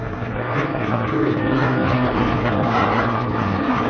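Propeller airplane's piston engines droning, swelling in over the first second or so and then holding steady, the pitch sinking slowly.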